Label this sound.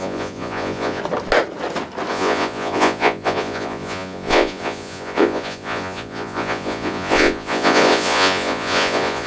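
respirator hood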